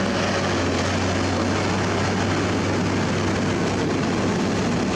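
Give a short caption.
Heavy diesel engines of a crawler rotary drilling rig and a Kobelco SK200 hydraulic excavator running steadily, a continuous low drone.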